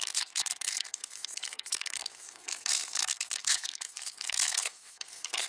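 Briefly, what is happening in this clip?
A foil trading card pack wrapper being crinkled and torn open by hand.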